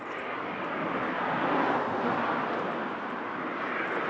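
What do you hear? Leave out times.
Cars driving past close by on the road, one after another.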